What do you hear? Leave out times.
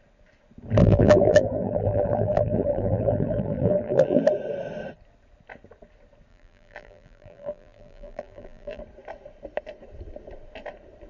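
Underwater sound: two long bursts of rough bubbling.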